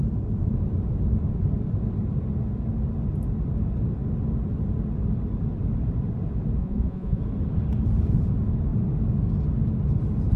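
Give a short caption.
A car pulls away from a standstill.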